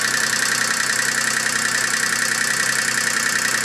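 Car engine idling steadily with no load, fully warmed up, with a steady high whine over its running.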